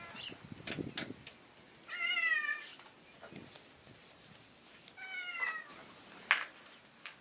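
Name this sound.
cat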